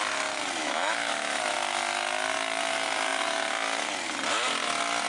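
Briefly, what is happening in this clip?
Kubota tractor's direct-injection diesel engine running under load as it drives a tractor-mounted sugarcane harvester cutting cane. Its pitch wavers up and down continuously, with a few brief dips in loudness.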